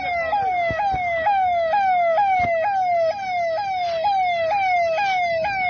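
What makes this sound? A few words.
siren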